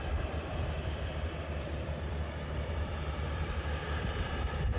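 Turboprop airliner's engines running steadily as it taxis, a steady rumble with a faint whine. Near the end, gusts of wind thump on the microphone.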